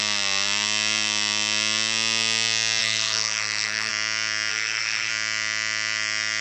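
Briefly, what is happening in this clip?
A DC Dart 0.5cc model diesel engine running flat out with a high, steady buzz after being freed from seizure and restarted.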